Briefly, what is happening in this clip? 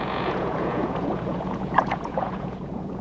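Water sloshing and splashing, with a few light knocks and a steady low hum underneath.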